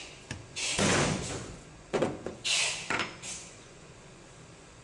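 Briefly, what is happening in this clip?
Handling noises from steel grommet-setting tools: several knocks as the tools are picked up and set down on a wooden board and table, with scraping and rustling from a fabric strap being slid into place.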